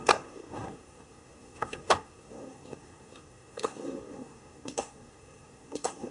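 Macintosh Plus mouse button clicking, a handful of short sharp clicks spread about a second apart, several coming in quick pairs.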